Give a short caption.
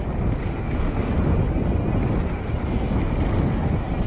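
Steady wind noise buffeting the microphone over the low rumble of mountain bike tyres rolling on a muddy trail.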